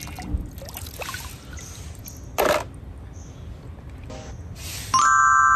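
Water trickling and splashing as mud-covered plastic toy guns are rinsed by hand in shallow water. A single sharp knock comes a little under halfway through, and a ringing chime sounds about four and a half seconds in and fades slowly.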